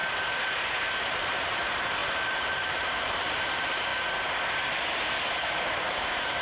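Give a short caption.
Antonov An-124's four Progress D-18T turbofan engines running at a steady level: a continuous rushing noise with a steady high whine.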